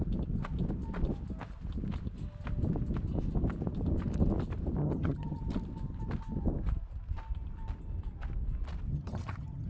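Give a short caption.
Hiker's footsteps crunching along a dirt and gravel mountain trail, a run of short, irregular steps over a low rumble.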